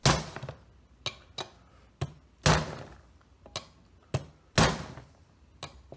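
Mallet blows driving a brass throttle-shaft bushing into the freshly reamed bore of a Holley carburetor's aluminum base plate. Three heavy strikes about two seconds apart, with lighter taps between them.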